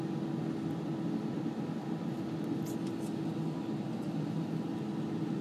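Steady cabin noise of a jet airliner taxiing, heard from a window seat: the engines running at taxi power with a steady low hum.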